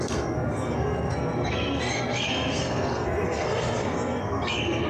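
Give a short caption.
Birds chirping in short, rising calls that come in groups of two or three, over a steady background hubbub.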